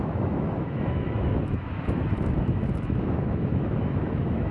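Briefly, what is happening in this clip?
Embraer 175 regional jet's twin turbofan engines at high power as it lines up and begins its take-off roll: a steady, loud rush of jet noise.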